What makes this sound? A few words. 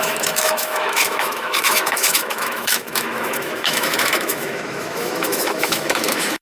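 spindle sander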